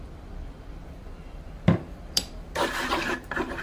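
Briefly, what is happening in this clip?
Milk poured from a ceramic bowl onto a wooden tray, splashing and trickling in two spells.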